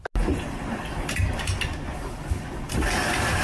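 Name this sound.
washing machine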